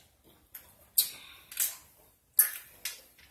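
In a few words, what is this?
gum chewing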